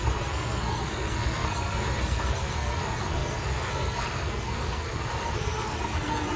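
Escalator running: a steady mechanical rumble and hum from the drive and moving steps, with a faint steady tone over it that grows a little stronger near the end.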